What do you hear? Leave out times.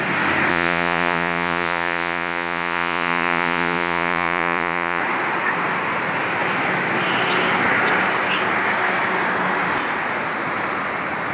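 Steady road traffic: cars and motorbikes passing on a busy road.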